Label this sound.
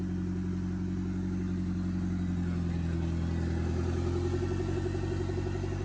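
car engine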